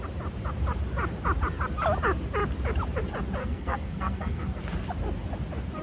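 Grey francolin (teetar) calling: a run of short, quick falling notes, several half a second in uneven bunches, over a low background rumble.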